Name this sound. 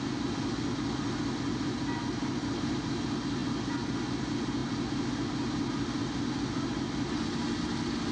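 boat engine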